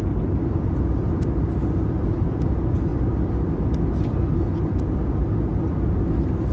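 Steady roar inside the cabin of an Airbus A320neo, from its Pratt & Whitney geared turbofan engines and the airflow, with a few faint ticks.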